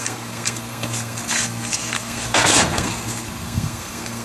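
Handling noise as the valve body's electrical plug and wiring harness are fed down into a ZF 5HP19 transmission case: light rustling and clicks, with one louder scrape about halfway through and a sharp click near the end.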